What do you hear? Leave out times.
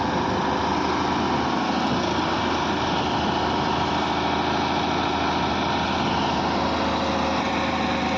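A 120 hp truck diesel engine running steadily under load, driving a vertical turbine borewell pump through a PTO shaft.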